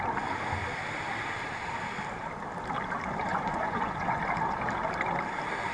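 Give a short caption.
Scuba regulator exhaust bubbles gurgling underwater, heard through a GoPro Hero 3+ underwater housing as a muffled rushing noise.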